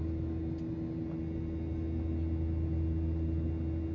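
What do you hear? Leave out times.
Cabin sound of a Boeing 737-900ER's CFM56-7B26 turbofan engines at climb power, heard from a window seat beside the wing.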